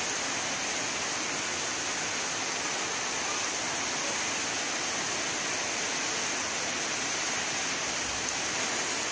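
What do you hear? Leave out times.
Heavy rain falling: a steady, even hiss with no breaks or separate drops standing out.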